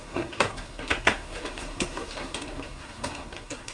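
Wooden treadle spinning wheel being turned by foot, with repeated knocks and clicks from its treadle, drive wheel and flyer, roughly two a second and not quite even.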